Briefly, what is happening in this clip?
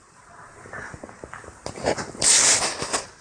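A small child's soft breathing and snuffles, mixed with rustling of bedding and a hand moving over the child, in short irregular bursts.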